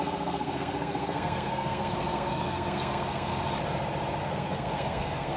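Hydraulic baling press's electric motor and pump running steadily, with a shift in tone about a second in.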